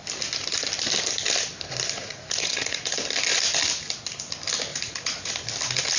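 Easter egg packaging being handled and opened, crinkling and crackling in irregular bursts of small clicks.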